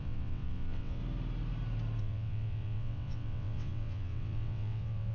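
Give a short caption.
John Deere 8100 tractor's six-cylinder diesel engine humming steadily under load while pulling a disc cultivator, heard through the closed cab.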